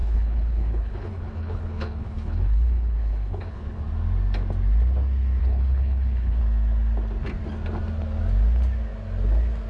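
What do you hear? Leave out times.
Jeep driving slowly over a rough dirt and rock trail: a low engine and drivetrain rumble that swells and eases, a steady hum, and scattered knocks and rattles from the rough ground.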